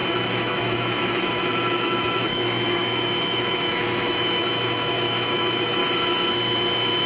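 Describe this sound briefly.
Hydroelectric generators in a power-station hall humming steadily: an unchanging drone with several high whining tones held constant over it.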